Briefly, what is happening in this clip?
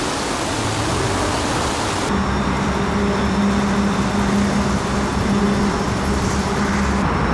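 Steady outdoor background noise with a traffic-like rumble.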